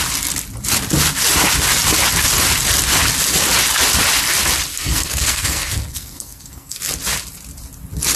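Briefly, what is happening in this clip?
Clear plastic disposable glove crinkling and rustling in quick repeated strokes as a hand kneads blanched young perilla leaves with seasoning in a pan, with a couple of short lulls.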